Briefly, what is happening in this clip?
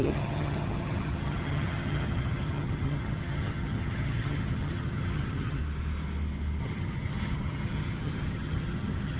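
Steady low rumble of the heavy rail transporter and its locomotive moving the upright Titan IV rocket along the tracks.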